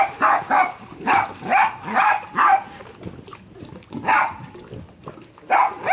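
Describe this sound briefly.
Small white dog barking over and over in short, sharp barks.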